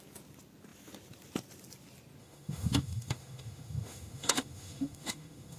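Scattered scrapes, knocks and clinks of soil and stones being moved by hand in a shallow hole in stony ground, with a few heavier thuds about two and a half seconds in and a sharp clink about four seconds in.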